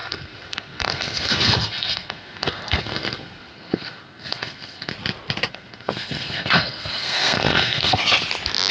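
Paper pages of a large picture book being handled and turned by hand: soft rustling and sliding with scattered light clicks, one sharper click about two-thirds of the way through, and a longer rustle of a page turning near the end.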